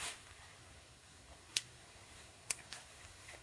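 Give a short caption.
A large heavy tarp being pulled out and unfolded.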